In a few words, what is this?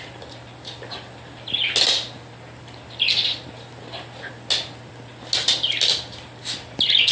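budgerigar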